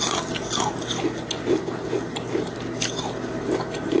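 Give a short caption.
A person biting and chewing crunchy food close to the microphone: irregular sharp crunches, several of them louder bites, between quieter chewing.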